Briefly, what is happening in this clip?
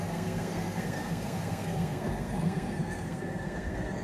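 Semi truck driving at highway speed, heard from inside the cab: steady engine and road noise with a thin, steady high whine above it.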